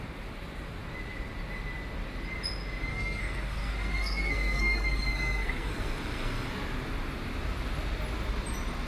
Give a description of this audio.
Traffic Sound, Old small streets, Narrow channel, Binaural recordings, Zoom H6+ Soundman OKM II